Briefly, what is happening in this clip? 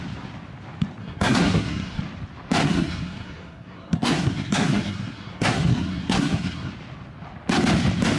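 Aerial fireworks firing.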